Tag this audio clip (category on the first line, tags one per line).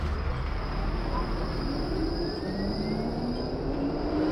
Sound effects > Vehicles
vehicle
tramway
transportation